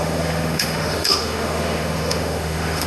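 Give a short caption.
Vintage Canedy-Otto drill press running on its VFD-fed three-phase motor with a steady hum.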